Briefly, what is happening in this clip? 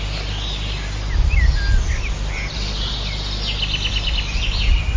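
Several songbirds chirping and singing in a natural field recording.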